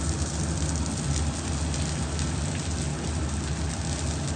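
Butter sizzling and crackling steadily in a cast-iron pan as rolled chapatis with a banana filling fry in it.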